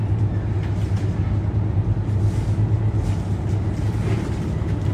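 Steady low hum of a supermarket's background machinery, with a few faint soft ticks about halfway through and near the end.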